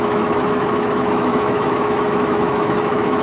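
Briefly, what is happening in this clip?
8mm film projector running: a steady mechanical whir and chatter from its motor and film-advance mechanism, with a steady hum under it.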